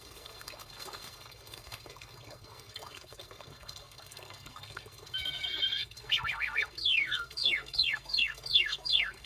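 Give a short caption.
Asian pied starlings (jalak suren) calling.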